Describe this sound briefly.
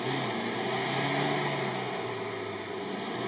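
UAZ Patriot's engine revving under heavy load as the 4x4 crawls through deep mud, its pitch rising and falling.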